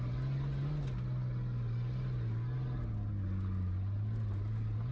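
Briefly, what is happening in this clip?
The swapped-in Nissan RB25 turbo straight-six in a Nissan Patrol Y60 running under load on a dirt trail, its pitch rising and falling with the throttle.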